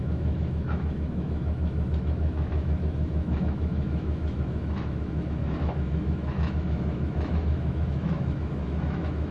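Diesel passenger train running at speed, heard from inside the carriage: a steady low drone of engine and wheels, with faint clicks of the wheels on the track about once a second.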